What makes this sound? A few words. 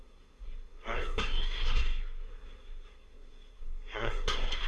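heavy bag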